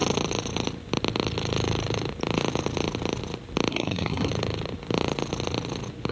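Six-month-old orange-and-white kitten purring steadily while being stroked, the purr breaking briefly about every second and a half.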